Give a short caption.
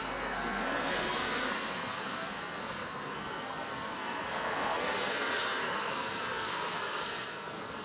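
Cars passing on the road beside the footpath. About four vehicles go by one after another, each a swell of tyre and engine noise that rises and fades over a steady traffic background.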